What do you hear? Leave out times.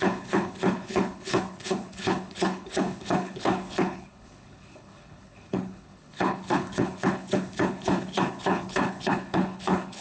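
Large kitchen knife chopping raw potatoes on a round wooden cutting board.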